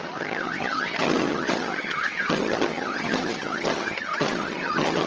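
Fireworks and firecrackers going off in a string of sharp bangs. From about half a second in, a shrill tone swoops up and down over and over through the bangs.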